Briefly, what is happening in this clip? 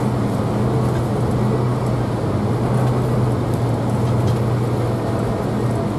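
Steady drone of a Scania K360 coach under way, with its engine hum and road noise, and faint scattered rattles as it rides a badly broken road.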